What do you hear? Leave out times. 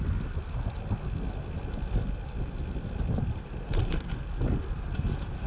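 Wind buffeting the microphone of a camera riding on a moving bicycle: a steady low rumble with a few sharp clicks.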